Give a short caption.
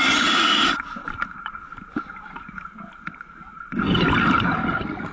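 Underwater noise on a diver's camera.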